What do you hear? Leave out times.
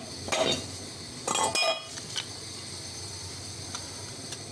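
A metal casting mold for lead diving weights knocked repeatedly against a concrete floor to free the cast lead weight.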